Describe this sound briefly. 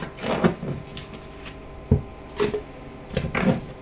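Chunks of chopped onion, tomato and red pepper picked off a plastic cutting board and dropped into a Kenwood blender's plastic jug: a string of irregular light knocks and rustles.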